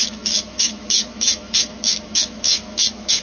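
A hand tool working out the screws from an RC car's motor mount: an even run of short rasping strokes, about three a second.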